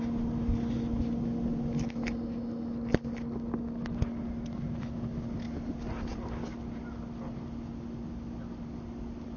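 A steady machine hum holding one pitch, over a rough low rumble, with a sharp knock about three seconds in and a smaller one about a second later.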